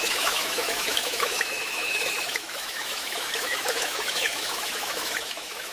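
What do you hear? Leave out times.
Water trickling steadily, with birds chirping and calling over it in short repeated notes.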